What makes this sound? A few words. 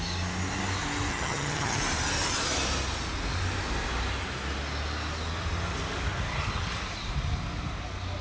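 vehicle engine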